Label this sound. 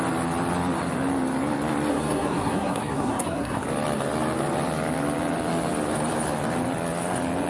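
ATV engine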